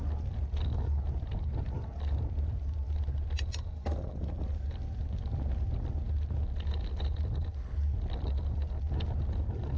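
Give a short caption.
Riding noise of an e-bike rolling along a gravel track, picked up by a handlebar-mounted camera: a steady low rumble of tyres on loose stones and wind on the microphone.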